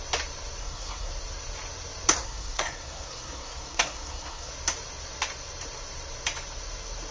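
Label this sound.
keyboard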